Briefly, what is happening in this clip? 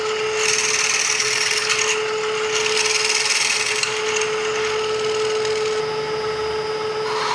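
Vertical milling machine running with a steady hum.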